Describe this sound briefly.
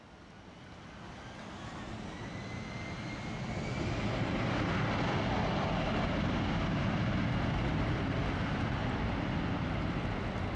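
Airbus A321's twin CFM56 turbofans at takeoff thrust.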